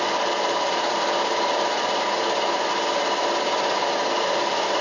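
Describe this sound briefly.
Three Eumig super 8mm projectors running together, a steady mechanical whirr with an even hum. A few short knocks break it.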